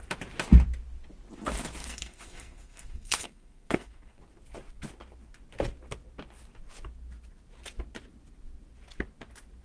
Sound effects > Other
Handling vinyl records
Flipping through vinyl records, turning the cover, removing record from sleeve, flipping vinyl disc in hand. Hojeando discos de vinilo, volteado la carátula, sacando el vinilo de la manga, volteando vinilo.
vinilo, disco, Handling, Longplay, Vinyl, LP, records